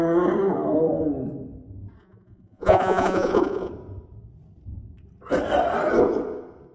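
Animal roars: a drawn-out pitched growl, then two rough roars about two and a half seconds apart, each dying away.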